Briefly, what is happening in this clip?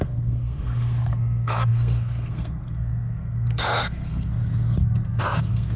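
Short squirts from an aerosol can of Teflon dry lubricant sprayed through an extension straw into a sticking rear sliding window track: three brief hisses.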